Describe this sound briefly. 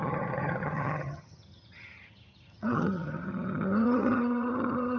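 Two long, loud animal calls.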